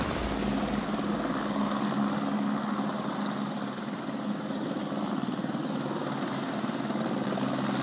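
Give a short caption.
Eurocopter AS350 B2 Esquilo helicopter lifting off and flying away: rotor beat and the steady whine of its single turboshaft engine.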